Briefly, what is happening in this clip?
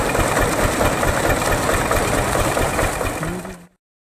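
Single-cylinder stationary diesel engine running a farm water pump with a fast, even knocking beat, mixed with the hiss of water gushing from the outlet pipe into the channel.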